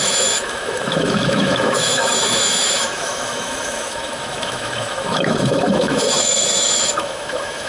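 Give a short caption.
A scuba diver breathing through a regulator underwater.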